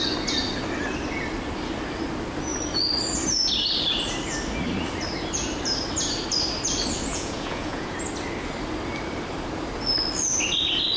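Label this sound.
songbird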